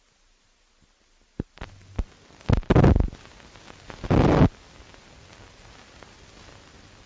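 Hiss and crackle of an old optical film soundtrack: several sharp clicks, then two loud bursts of noise about half a second each, a second and a half apart, then steady hiss with faint scattered ticks.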